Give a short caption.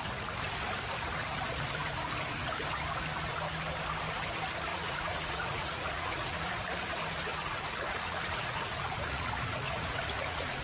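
Shallow creek trickling and babbling over rocks and stones, a steady, even water sound.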